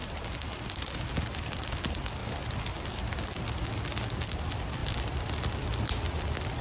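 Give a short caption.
Small campfire of birch bark and dry twigs crackling as it catches, with scattered sharp pops from the burning sticks over a low steady rumble.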